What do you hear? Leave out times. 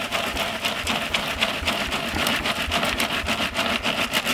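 A round riddle with 5 mm wire mesh shaken rapidly over a bucket, sieving soil out of a mass of worms: a fast, even, scratchy rattle of soil on the mesh.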